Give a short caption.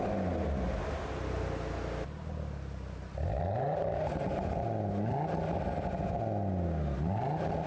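Audi RS3 8V.2's turbocharged 2.5-litre five-cylinder engine through an Fi Exhaust valvetronic catback with its valves open, loud: held at high revs.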